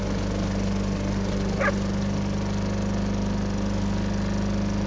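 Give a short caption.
Walk-behind gas lawnmower engine running steadily under load while mowing through fallen leaves.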